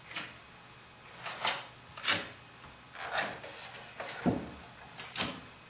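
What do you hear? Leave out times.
Hands handling a silkscreen frame and its film positive.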